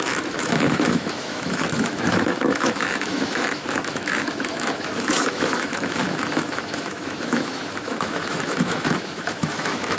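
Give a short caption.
Rolled newspaper tubes rustling and crinkling as a tube end is threaded through the woven rows and pulled tight, with small irregular clicks and scrapes of the paper strands.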